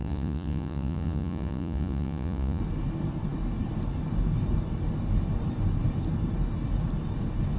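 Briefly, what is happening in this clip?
Steady low rumble of wind on the microphone mixed with a bicycle's tyres rolling along a tarmac lane while riding.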